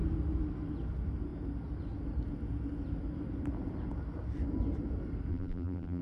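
Distant jet airliner engines: a steady low rumble with a steady hum, and a few faint clicks from about four seconds in.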